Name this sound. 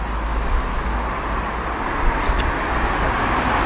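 traffic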